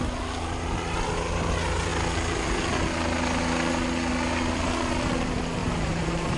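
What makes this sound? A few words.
helicopter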